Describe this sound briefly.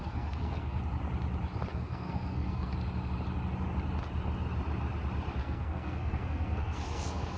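A fire engine's diesel engine idling steadily, its low hum growing slowly louder, with voices in the background.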